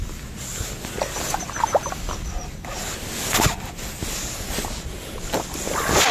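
Handling noise from a fishing rod and baitcasting reel held close to the microphone: faint clicks and rustles, then a loud, brief rustling burst about six seconds in.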